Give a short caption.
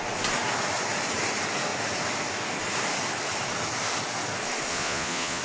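Steady hiss, with stainless-steel sifter parts knocking as they are handled.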